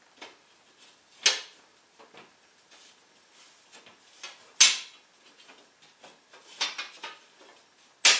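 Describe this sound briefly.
Laser-cut steel plates clanking and scraping against each other as their tabs are worked into the slots of a steel welding table top.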